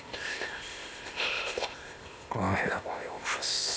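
Mostly quiet room with a brief, quiet voice about two and a half seconds in, and a few faint hissy breaths or rustles around it.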